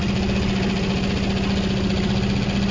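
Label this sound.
boat motor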